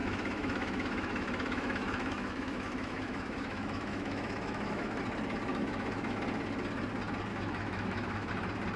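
Massey Ferguson 241 DI tractor's three-cylinder diesel engine idling steadily, freshly started.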